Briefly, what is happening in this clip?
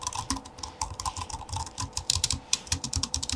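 Typing on a Jelly Comb ultra-slim wireless keyboard.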